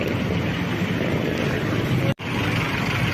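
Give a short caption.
Street traffic.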